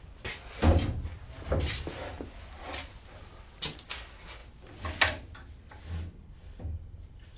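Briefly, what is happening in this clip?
A long wooden board being set down and shifted on a table saw's table, knocking and bumping several times.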